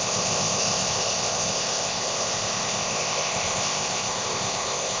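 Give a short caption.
Portable plastic shredding machine's electric motor running, grinding plastic sacking as it is pushed in with a metal bar.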